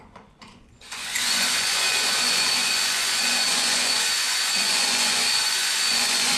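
Cordless drill running steadily with a high whine as its stepped bit bores a pocket hole through a Kreg jig's guide into half-inch wood. It starts about half a second in and stops abruptly near the end.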